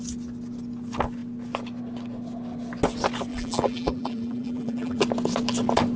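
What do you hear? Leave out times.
Paper envelope being handled and slit open with a blunt letter opener.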